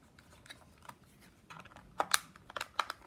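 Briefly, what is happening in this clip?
Sharp plastic clicks and scraping as a plastic card is worked along the seam of a DJI Mavic Air's top shell to pry its clips loose. The clicks are irregular and come in clusters.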